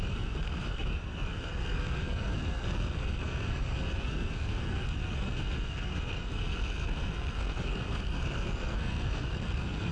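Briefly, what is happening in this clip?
Heavy wind noise buffeting a helmet-mounted action camera on a moving motorcycle, with the Kawasaki Ninja 500R's parallel-twin engine running underneath at road speed.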